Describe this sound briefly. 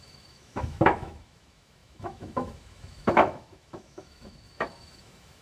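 Old wooden planks knocking and clattering as they are lifted, dropped and stood against a plank wall.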